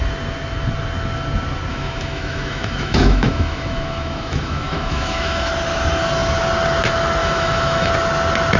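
Small high-speed fan of a 1U active server CPU cooler, together with the PC's case fans at full speed: a steady whir with a few high whining tones, getting louder about halfway through. A single sharp knock about two and a half seconds in. The fans are running flat out because the cooler cannot keep the CPU cool even at idle.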